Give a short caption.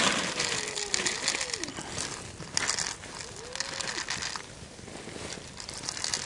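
Dry cat kibble rattling out of a plastic jug onto paving stones, poured in several short bursts, with a few faint arching calls between the pours.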